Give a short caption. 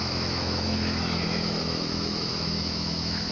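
Diesel truck engine idling steadily nearby, a low even rumble, with a constant high-pitched drone above it.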